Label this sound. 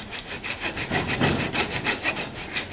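saw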